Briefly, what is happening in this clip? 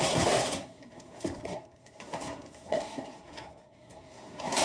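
Plastic and metal parts of a lab incubator being handled and pulled apart during dismantling: irregular scraping, rustling and clattering.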